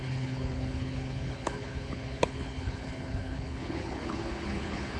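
Tennis ball hits in a rally: two sharp pops about one and a half and two and a half seconds in, the second the loudest, and a fainter one about four seconds in. A steady engine-like hum whose pitch shifts runs underneath.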